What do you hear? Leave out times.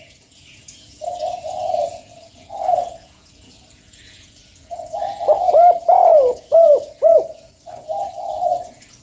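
A young spotted dove calling loudly: about eight phrases of quick coos, each made of a few arcing notes, with short pauses between phrases. This is the loud cooing that bird keepers use to stir up other doves.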